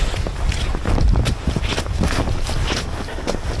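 Footsteps of a person walking, a steady series of steps about two a second.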